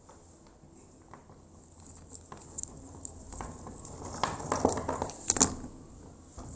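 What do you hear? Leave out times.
Dry split areca nuts clicking and rattling against each other as a hand stirs and picks through a heap of them. The handling comes in irregular bursts of scraping and clatter with a few sharp clicks.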